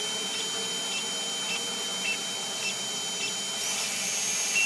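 Creality CR-10S Pro 3D printer auto-levelling its bed: a steady high whine over fan noise, with a short stepper-motor chirp about every half second as the head moves to and probes each point of the grid.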